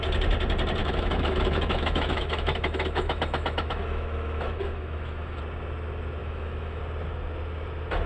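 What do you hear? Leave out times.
A railway maintenance-of-way machine's engine runs steadily.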